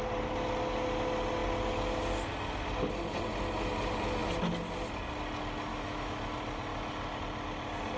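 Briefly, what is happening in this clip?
A 32-ton grab lorry's diesel engine running, with a steady whine that changes pitch a few times while the grab crane is worked over the sheeted load.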